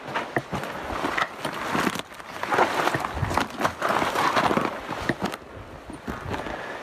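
A hiker's footsteps crunching on a rocky trail, with gear and clothing rustling close to the microphone: an uneven run of crunches and scrapes that eases off near the end.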